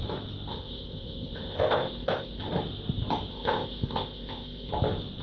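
German Shepherd eating dry kibble from a plastic bowl: irregular crunching and clicking of kibble as it chews and noses the bowl, loudest about two seconds in.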